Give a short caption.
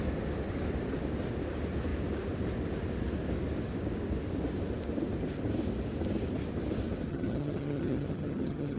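Loaded and empty freight cars, covered hoppers and tank cars, rolling past on the rails with a steady low rumble of wheels and some clickety-clack.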